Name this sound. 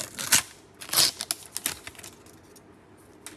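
protective film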